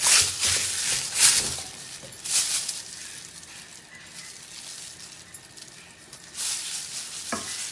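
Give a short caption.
Soft roti dough being kneaded by hand in a stainless steel bowl: repeated squelches and knocks of the dough and knuckles against the bowl, with rubbing and scraping between them.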